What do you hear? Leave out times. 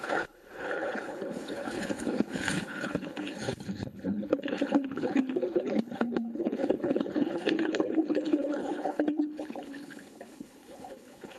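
Muffled underwater sloshing and gurgling of water moving around a submerged waterproof camera, heard through its own microphone, with many small knocks and scrapes from the camera body being handled.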